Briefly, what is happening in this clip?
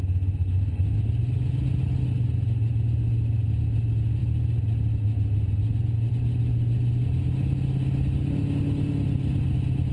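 Race car engine running hard at speed, heard from inside the stripped cockpit.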